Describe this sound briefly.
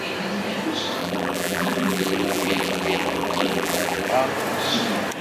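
Busy supermarket background din with indistinct voices, and a thin plastic produce bag crinkling as eggs are picked into it.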